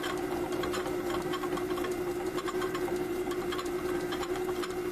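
Metal lathe running steadily with a constant hum, while a boring bar cuts inside the tapered mounting socket of a Jacobs 16N drill chuck body.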